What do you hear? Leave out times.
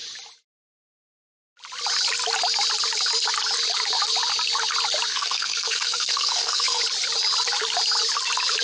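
Small stream running.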